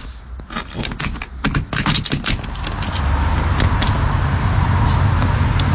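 A quick run of clicks and knocks as the bent-wood cockpit coaming is pressed into the kayak's PVC skin, then a car passing, a steady low rumble rising about three seconds in and fading near the end.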